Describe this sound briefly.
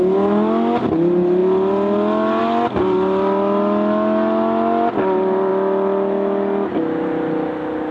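Porsche 718 Cayman GT4 RS's naturally aspirated 4.0-litre flat-six accelerating hard through the gears: the engine note climbs in pitch again and again, dropping sharply at each quick upshift.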